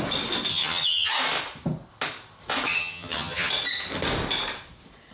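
A wooden door being opened and shut, with its knob and latch clicking, short squeaks and several thuds, along with footsteps and a cardboard box being handled.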